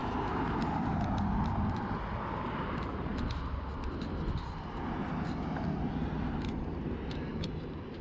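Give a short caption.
Highway roadside traffic: a steady low engine rumble.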